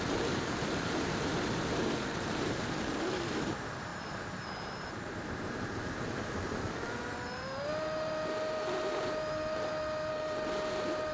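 Wind rushing over the microphone of a camera mounted on a Bixler 2 RC plane, then, about six and a half seconds in, the plane's electric motor and propeller rise in pitch and settle into a steady whine as it is throttled up.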